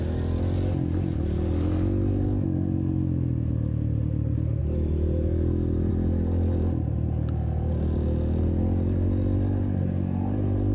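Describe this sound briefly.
Dirt bike engine running under way, its pitch rising and falling over and over as the rider works the throttle and gears.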